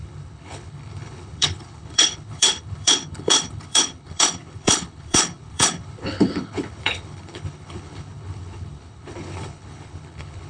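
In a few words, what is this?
hammer and chisel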